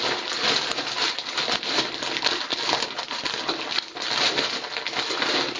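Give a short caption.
A plastic bag of oyster mushroom grain spawn being squeezed and kneaded by hand: the plastic crinkles and the grains crackle and rustle as the matted, grown-together block is broken back into loose grain for spawning.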